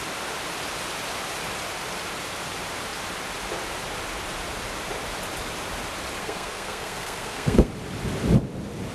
Yonghe, New Taipei City - Heavy thundery showers
Heavy thundery showers, Sony ECM-MS907, Sony Hi-MD MZ-RH1